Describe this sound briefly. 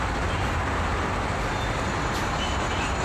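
Steady outdoor background noise with a low rumble.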